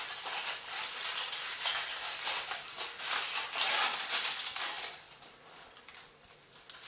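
Foil wrapper of a chocolate bar crinkling as it is peeled off and crumpled by hand, busiest for the first five seconds and then thinning to lighter rustles.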